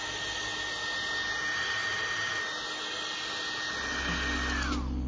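Handheld hair dryer blowing steadily while heating a phone's screen, with a high motor whine that holds one pitch. A little after four and a half seconds in, the whine drops in pitch and the airflow dies away as the dryer winds down.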